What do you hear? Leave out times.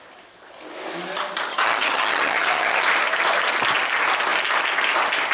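Water sloshing and splashing in a baptismal tank as a person is immersed.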